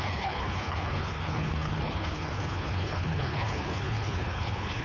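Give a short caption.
Busy city-street ambience: a steady low rumble, with voices of passers-by talking.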